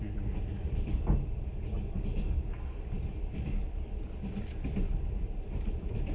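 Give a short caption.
Passenger train running, heard from inside the carriage: a steady low rumble of wheels on the rails.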